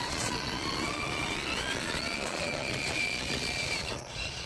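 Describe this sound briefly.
RC crawler's small electric motor and gear drive whining faintly as the truck drives across grass.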